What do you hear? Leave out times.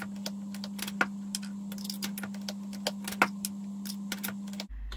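Metal clicks and clacks of a MEC 600 Jr. shotshell reloading press being cycled over and over as powder charges are thrown into hulls.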